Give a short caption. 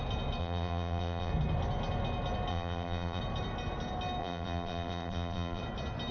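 GP9 diesel-electric locomotive running steadily as it moves slowly with a string of tank cars in tow.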